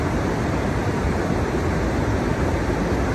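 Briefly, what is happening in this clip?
River water pouring over a stepped riverbed, a steady, unbroken rush.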